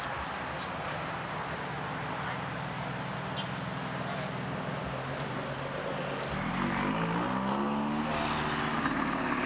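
Nissan 370Z 3.7-litre V6 exhausts as the cars drive past at low speed. A steady low exhaust drone gives way, about six and a half seconds in, to a louder exhaust note that rises and dips in pitch with the throttle.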